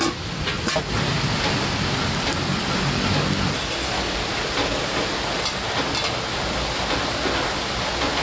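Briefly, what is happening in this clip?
Steady hiss of rain.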